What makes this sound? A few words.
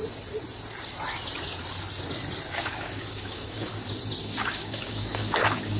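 rooster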